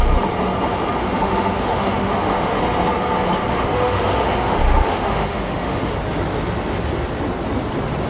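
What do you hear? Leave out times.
City street traffic noise.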